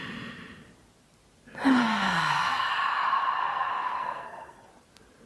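A person's deep breath: a full inhale finishing, then after a short pause one long releasing exhale through the mouth. The exhale is an audible sigh that opens with a brief falling voiced 'ahh' and trails off as breath over about three seconds.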